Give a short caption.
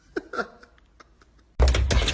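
A dog scrambling through a plastic tube slide: rapid clattering and knocking of paws and claws on hard plastic, with a low rumble.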